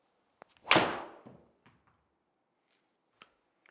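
A golf driver striking a ball off a tee: one loud, sharp crack about a second in, with a short ringing tail in a small room.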